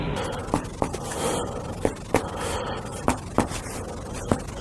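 Clinical percussion of the abdomen: a finger tapping sharply on the examiner's other finger laid flat on the patient's flank. It is heard as four double taps, evenly spaced a little over a second apart.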